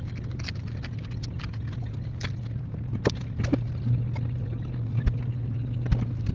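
Scattered light clicks and taps of small laser-cut plywood model parts being handled and pressed out of their sheet on a wooden table, a few sharper ones near the middle, over a steady low hum.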